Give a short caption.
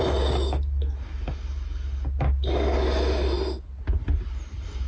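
A woman blowing up a tight latex party balloon by mouth.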